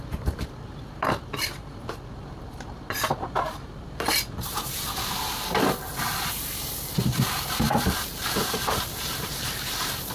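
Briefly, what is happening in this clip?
Kitchen knife chopping peeled shrimp on a bamboo cutting board, a run of quick blade strikes on the wood, among the clatter of plastic containers and utensils being handled.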